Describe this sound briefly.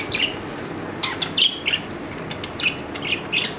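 Caged budgerigars chattering with many quick, short chirps, with wings fluttering as birds flap about the cage.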